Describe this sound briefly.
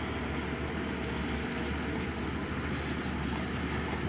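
Heavy construction machinery's diesel engines running, with a reversing alarm beeping in an even repeating pattern.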